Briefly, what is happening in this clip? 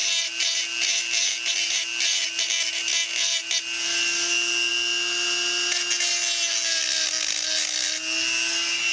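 Hand-held rotary tool with an abrasive grinding stone running at a steady whine while it grinds the edge of a Zippo hand warmer's filler opening smooth, deburring it so the packing can go in without cutting fingers. A rasping grinding noise comes and goes as the stone bears on the metal.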